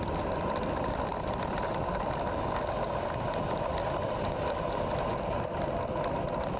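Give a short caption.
Steady rush of wind over a bike-mounted GoPro and tyre noise from an M5 carbon high-racer recumbent bicycle on a fast downhill over asphalt.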